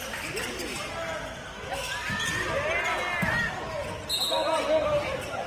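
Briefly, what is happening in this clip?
A basketball being dribbled on a hardwood gym floor during a game, with sneakers squeaking now and then and players' voices calling out, all echoing in a large hall.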